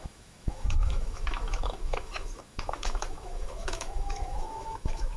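Clear plastic packaging crinkling and rustling as oscilloscope probes are handled and unwrapped: irregular small crackles and clicks. A faint steady tone sits underneath from about a second in.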